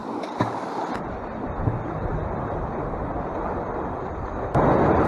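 Sea surf washing against jetty rocks with wind buffeting the microphone, a steady noise with no tone in it. A brief knock about half a second in, and the noise jumps suddenly louder near the end.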